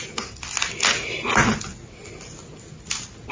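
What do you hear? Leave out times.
Scattered sharp clicks and light scraping from fingers and a knife working at a ballistic panel's fabric to pull out a lodged bullet.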